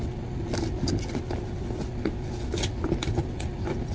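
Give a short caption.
Light scattered clicks, taps and rustles of a Michael Kors bucket bag being handled, its metal strap hooks clicking as the strap is worked, over a faint steady hum.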